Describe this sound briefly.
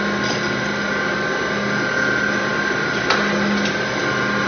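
Steady running of pipe-extrusion and coiling machinery, a constant hum with a high steady whine, overlaid by scattered clicks and ratcheting of a hand strapping tool tensioning and sealing strap around a coil of HDPE pipe.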